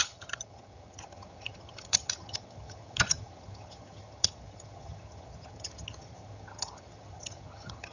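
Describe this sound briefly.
Shells of cooked crab claws cracked and picked apart by hand, mixed with chewing: irregular sharp cracks and crunches.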